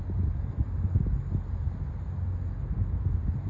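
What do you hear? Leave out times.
Car travelling along a city road: a steady low road-and-engine rumble, with wind buffeting the microphone in irregular gusts.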